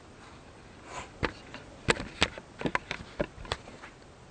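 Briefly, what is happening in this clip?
Handling noises.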